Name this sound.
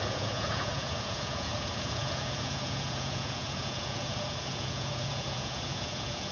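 train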